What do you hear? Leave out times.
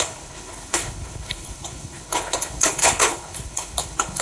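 Flat metal spatula clicking and scraping against a kadai as shredded cabbage, carrot and peas are stir-fried.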